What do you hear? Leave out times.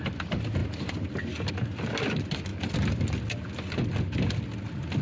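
Catfish being emptied from a wet hoop net onto an aluminum boat's diamond-plate deck: scattered wet thumps and slaps of flopping fish and the net, with water dripping and pattering off the mesh. A steady low hum runs underneath.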